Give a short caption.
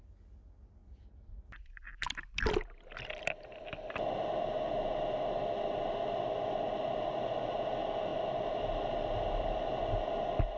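Low rumble with a few dull knocks as a paddle is handled on a boat's deck.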